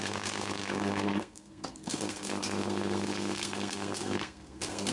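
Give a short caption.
High-voltage arc from a microwave oven transformer buzzing loudly as it burns into an LCD TV panel.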